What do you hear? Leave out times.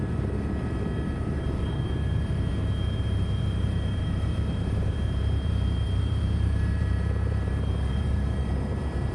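Eurocopter AS350B3 Ecureuil heard from inside the cabin: steady heavy rotor noise with the whine of its Turbomeca Arriel turbine.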